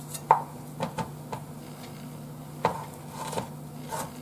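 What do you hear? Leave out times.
Kitchen knife slicing an onion on a cutting board.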